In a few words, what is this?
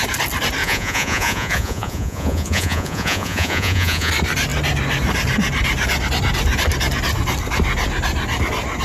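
dog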